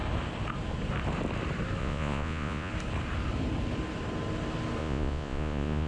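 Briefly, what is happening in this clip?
Heavy wind buffeting the microphone on a fishing boat running at speed, over the steady drone of its Evinrude outboard and the rush of the hull's wash on the water.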